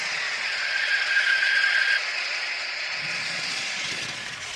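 Sound decoder of an H0-scale ÖBB class 2068 diesel locomotive model playing its running sound through the model's small speakers as it drives past, with a high squeal from about one to two seconds in, the decoder's curve-squeal effect.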